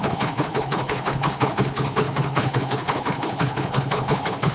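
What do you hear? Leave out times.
Computerized embroidery machine stitching, with a rapid, even run of needle strokes.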